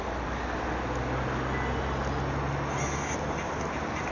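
Steady low engine drone over a wash of outdoor noise, with a brief high squeak about three seconds in.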